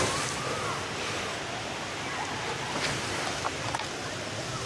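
Soft steady woodland ambience like wind in the trees, with a few small sharp clicks, the sharpest about four seconds in and another right at the end.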